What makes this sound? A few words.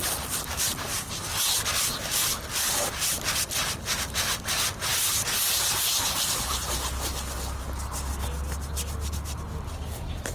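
hand rubbing canvas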